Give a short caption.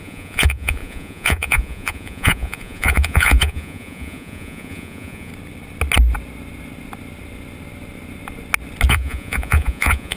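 Helmet-mounted action camera jolting along a rough, rocky dirt road: a steady low rumble of wind and riding noise, broken by sharp knocks and rattles as it bounces over rocks.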